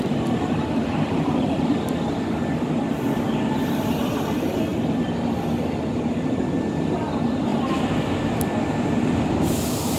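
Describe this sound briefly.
Nankai Main Line electric commuter train running, a steady low rumble of wheels on track.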